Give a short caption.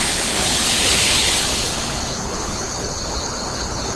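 Insects chirring steadily outdoors in a high, fast-pulsing drone.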